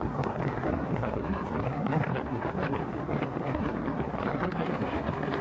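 Wind rushing over the microphone of a camera riding on a moving folding bicycle: a steady, loud noise with faint clicks and rattles scattered through it.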